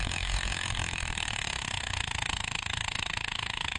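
Deutz-Fahr 55 tractor engine running with a steady low rumble, with a few sharp knocks in the first second and a half.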